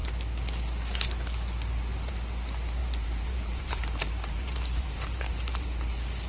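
Scattered crinkles and clicks of paper and sticky tape being handled, over a steady low hum.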